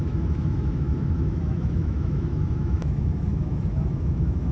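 Steady low rumble of engine and air noise inside the economy cabin of a Boeing 787 airliner, with a single sharp click about three seconds in.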